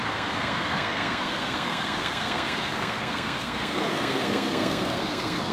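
Steady hiss of background noise, swelling slightly about three and a half seconds in.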